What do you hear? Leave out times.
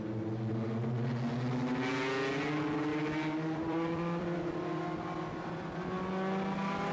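Race car engine heard from inside the cabin, running hard at racing speed.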